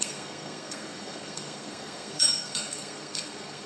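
Metal spoon clinking against a ceramic plate during eating: a sharp ringing clink a little past halfway, then two lighter taps, with faint clicks near the start.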